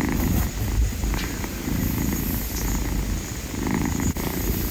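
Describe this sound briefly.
Kitten purring softly and continuously while being stroked and tickled on the belly.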